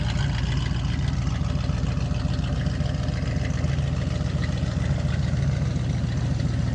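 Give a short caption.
Ford 351 Cleveland Cobra Jet V8 in a 1969 Mustang Fastback idling steadily.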